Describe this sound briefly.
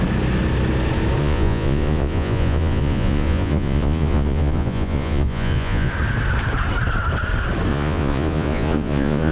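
Sodikart SR4 kart's 390cc single-cylinder four-stroke engine running at racing speed, the revs rising and falling.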